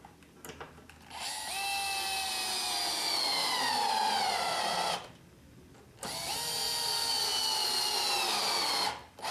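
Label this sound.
cordless drill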